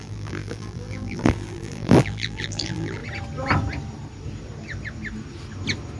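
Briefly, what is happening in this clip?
Domestic ducklings peeping repeatedly in short, high calls while they feed.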